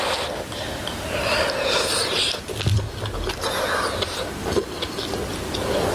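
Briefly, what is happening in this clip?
Eating sounds: repeated slurps of wide glass noodles and broth from a bulgogi hotpot, with chewing and small clicks.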